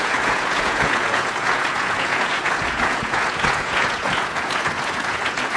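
Audience applauding, a steady, fairly soft clatter of many hands clapping.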